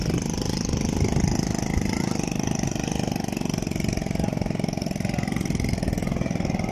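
Small motorcycle engine running steadily at idle, with a fine even pulsing.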